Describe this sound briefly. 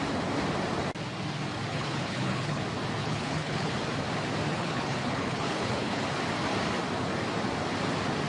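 Rushing water.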